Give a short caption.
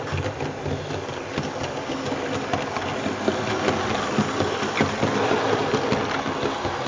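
H0-scale Märklin E41 electric locomotive and coaches running on Märklin K-Track laid on a single Zeon-kasei SANDAM CZ-12 sound-insulating sheet.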